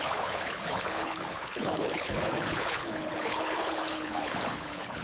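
Water sloshing in a concrete wallowing pond as Nili-Ravi buffaloes shift about in it, with several short splashes.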